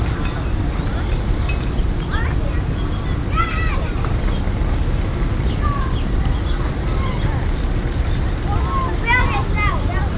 醉月湖, National Taiwan University - At the lake
At the university, Bird sounds, Goose calls